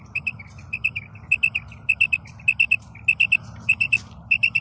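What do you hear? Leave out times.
Female common quail (batair) calling.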